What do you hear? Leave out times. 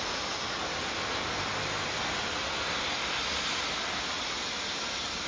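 Steam locomotives, led by LMS Black Five 44871, drawing a train in with a steady loud hiss of steam over the low rumble of the train.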